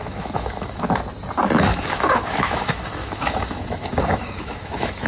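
Hands handling and pulling open a cardboard shipping parcel: scattered rustles, scrapes and crinkles of cardboard and label paper, with a louder burst about one and a half seconds in.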